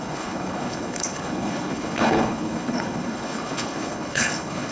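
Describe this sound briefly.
Metal kitchenware clinks as a stainless measuring spoon and stainless mixing bowl are handled on a steel counter: a small click.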